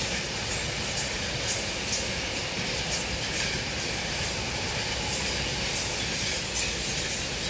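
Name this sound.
freight train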